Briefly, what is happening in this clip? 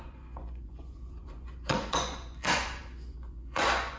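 Four sharp knocks and snaps from a truck tow mirror's plastic housing as parts are struck and pressed into place by hand, the last two the loudest, each dying away quickly.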